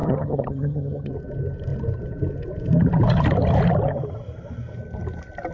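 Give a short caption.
Scuba diver breathing underwater through a regulator.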